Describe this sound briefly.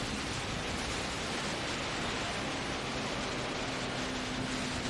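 Steady hiss of rain, growing slightly louder.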